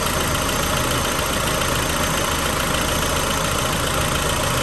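Renault Megane petrol engine idling steadily, run after fresh spark plugs have been fitted.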